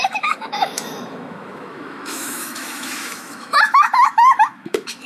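Water poured from a plastic sand bucket over a child's head, splashing onto the concrete in a short rush, followed by a child's loud, high-pitched squeal.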